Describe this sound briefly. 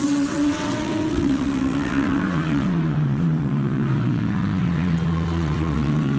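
GT3 race car engines at full racing speed, passing one after another: the pitch climbs in repeated rises with each upshift and falls away on braking and downshifts.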